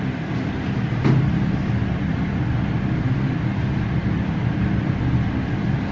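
Steady low background rumble, with a single sharp click about a second in.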